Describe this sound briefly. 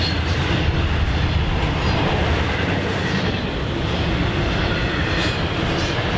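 Union Pacific intermodal freight train's container cars rolling past at speed: a steady, loud rumble of steel wheels on rail with scattered clicks over the rail joints.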